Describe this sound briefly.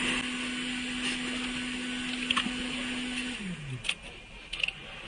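A small electric blower motor runs with a steady hum and airy hiss.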